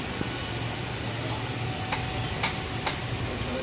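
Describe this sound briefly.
A butcher's blade knocking on a wooden log chopping block as goat meat is cut.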